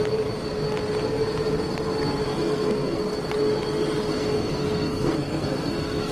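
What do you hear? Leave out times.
A train of flatcars and Shay geared steam locomotives, among them Western Maryland Shay No. 6, rolling slowly past close by on a curve.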